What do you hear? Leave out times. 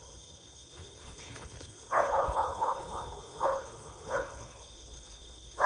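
A dog barking repeatedly at irregular intervals, some single barks and some short quick runs, over a steady high chirring of night insects.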